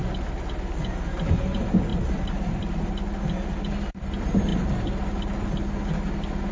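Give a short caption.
Heavy rain and traffic on a flooded street.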